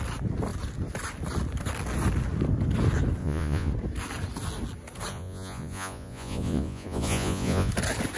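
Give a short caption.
Wind buffeting the phone's microphone in a loud, uneven rumble, with the crunch of snowshoe steps in deep snow.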